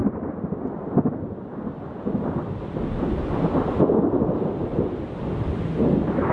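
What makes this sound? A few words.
thunder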